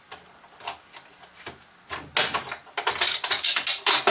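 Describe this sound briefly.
Hard plastic parts of a Bruder CAT D11 toy bulldozer clicking and rattling as the model is handled and taken apart by hand, in irregular clusters of sharp clicks.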